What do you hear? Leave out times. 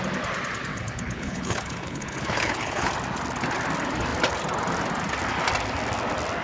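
Bicycle rolling along a paved path, heard through a handlebar-mounted camera, with tyre and wind noise and its frame and basket rattling.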